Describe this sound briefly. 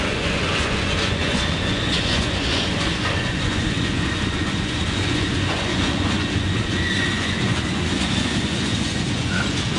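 Freight cars of a Norfolk Southern mixed freight train rolling past close by: a steady rumble of steel wheels on the rail. Faint high-pitched wheel squeal comes and goes.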